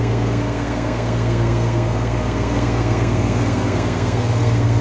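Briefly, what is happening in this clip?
Steady mechanical hum of running air-conditioning plant machinery.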